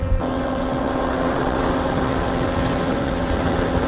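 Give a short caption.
Electric RC airplane's brushless motor and propeller giving a steady whine, with wind rushing over the onboard camera's microphone.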